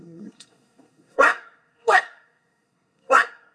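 A Norwegian Elkhound's drawn-out whine that stops under half a second in, then three sharp, loud barks in an excited greeting as its owner arrives.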